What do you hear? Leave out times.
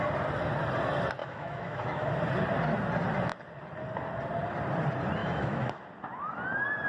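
Sirens wailing, slowly rising and falling in pitch, over a steady street din.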